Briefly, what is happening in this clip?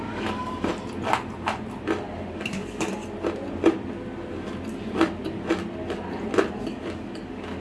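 Dry, semi-roasted clay chunks being bitten and chewed right at a microphone.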